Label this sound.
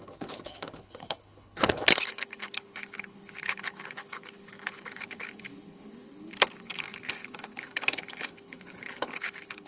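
motorcycle suspension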